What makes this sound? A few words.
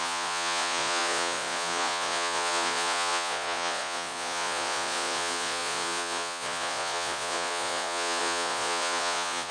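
scrub brush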